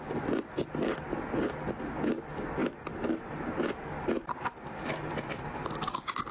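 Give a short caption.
Close-miked biting and chewing of dry chalk: a continuous stream of dry crunches and gritty crackling as the chunks break up in the mouth.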